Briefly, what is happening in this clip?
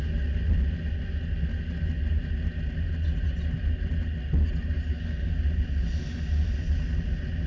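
Low, steady rumble of wind and road noise on a bicycle-mounted camera, mixed with the sound of motor traffic passing in the next lanes.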